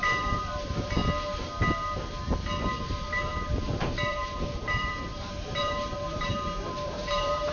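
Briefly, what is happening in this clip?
A train pulling out slowly, a bell ringing in a steady regular rhythm over the low rumble and clanks of the wheels on the track.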